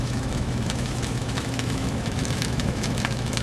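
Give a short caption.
Small fire of wood and foil-lined beverage cartons burning in a metal fire pit.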